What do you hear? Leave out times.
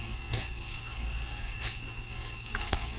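Crickets chirring steadily at two high pitches, with a low steady hum underneath.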